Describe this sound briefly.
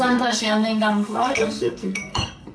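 A woman speaking.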